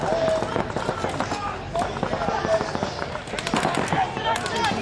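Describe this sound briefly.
Pump-action paintball markers firing many shots in quick, irregular succession, under shouting voices.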